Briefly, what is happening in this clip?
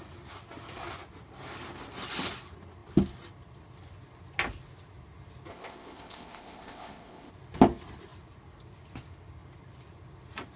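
A cardboard box being unpacked by hand: flaps and packing cardboard rustling, items set down and tossed aside with scattered knocks and thumps, and a folded mesh screen being handled.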